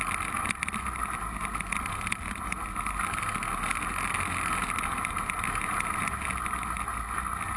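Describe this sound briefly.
ATV (four-wheeler) engine running steadily under way along a dirt trail, heard from on board the machine, with a constant drone and rumble.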